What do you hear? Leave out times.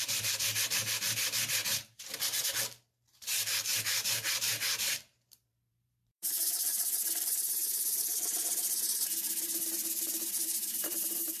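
Sandpaper rubbing on the old finish of a wooden bench top, in several long stretches of quick, even strokes that start and stop abruptly.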